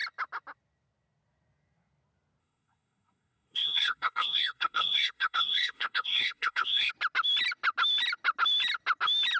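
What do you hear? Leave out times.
Grey francolin (teetar) calling.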